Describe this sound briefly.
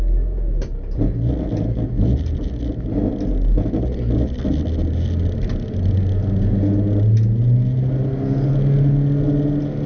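Track car's engine heard from inside its stripped-out cabin as the car pulls away.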